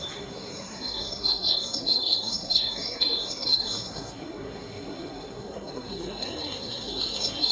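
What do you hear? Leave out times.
A small songbird singing.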